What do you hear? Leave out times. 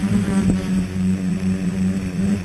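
Scratch-built tricopter's motors and propellers humming steadily, heard close up from on board.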